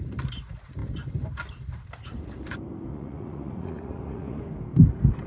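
A horse-drawn stagecoach passing on a dirt road: irregular hoof clops with wheel and harness rattle for the first few seconds. After that a steady hum, with several loud low thumps near the end.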